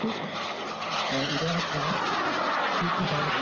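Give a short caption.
Turbine engine of a large radio-controlled A-10 Warthog model jet whining loudly as it makes a low pass overhead, its pitch falling steadily as it goes by.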